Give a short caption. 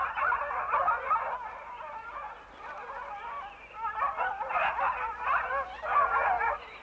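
A pack of hunting hounds baying and yelping together in full cry while chasing.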